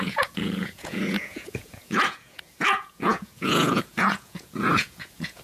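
A puppy growling and yapping in short, irregular bursts while play-biting a person's hands.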